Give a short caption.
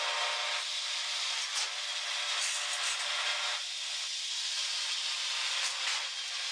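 Bobcat skid-steer loader's engine running steadily as the machine drives and works close by.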